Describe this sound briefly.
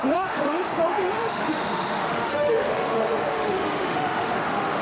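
Arena crowd: a steady din of many voices talking and calling at once.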